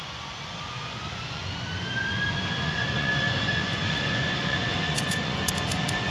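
Airbus A320's jet engines spooling up to takeoff thrust at the start of the takeoff roll: a whine rises in pitch over about two seconds and then holds steady, over a low rumble that grows louder.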